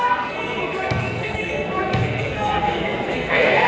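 Basketball bouncing on a hardwood gym floor, about once a second, under the murmur of crowd voices echoing in the hall.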